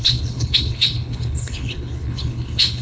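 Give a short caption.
Canada goose goslings peeping.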